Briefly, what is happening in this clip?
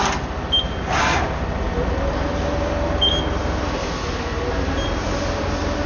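1995 Kia KIT-30A CNC lathe's axis drives whining as the gang tool slide is jogged in manual mode.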